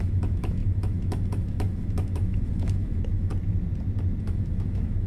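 Stylus tapping and scraping on a tablet or pen-display surface during handwriting: many light, irregular clicks, over a steady low hum.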